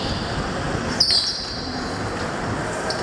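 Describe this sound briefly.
Indoor go-kart driving through corners, heard onboard: a steady rush of motor and tyre noise.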